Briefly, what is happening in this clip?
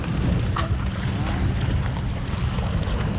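Wind buffeting the microphone: a steady low rumble that runs on without a break.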